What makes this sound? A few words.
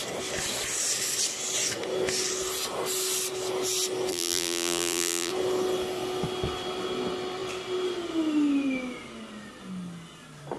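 vacuum cleaner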